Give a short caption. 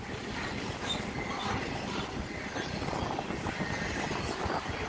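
Intermodal freight train's double-stack container cars and trailer flatcars rolling past close by: a steady rumble of steel wheels on rail with repeated clicks and clacks over the joints and some wheel squeal.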